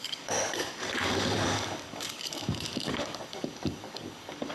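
Spline roller pressing the spline and aluminum screen mesh into a screen frame's channel: a scraping, crinkling rush about half a second to two seconds in, then scattered small clicks and ticks.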